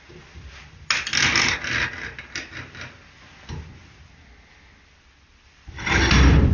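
Steel bench vise being closed and tightened on a small metal part: a scraping metal rattle a little over half a second in, a few light clicks, then a loud clank near the end as the vise handle is cranked tight.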